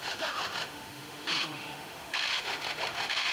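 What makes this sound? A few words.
bird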